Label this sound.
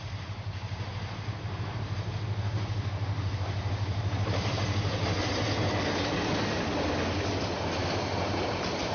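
passenger train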